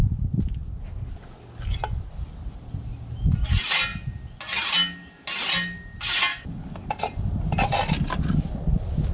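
Scythe blade being honed with a whetstone: four strokes of stone on steel, each under a second apart, starting about three and a half seconds in, then a couple more near the end.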